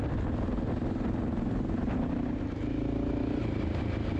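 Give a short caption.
Dual-sport motorcycle engine running while riding, its note rising and falling with the throttle.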